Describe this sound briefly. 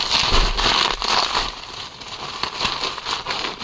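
Plastic bubble wrap crinkling and crackling as it is handled and pulled at to get the package open.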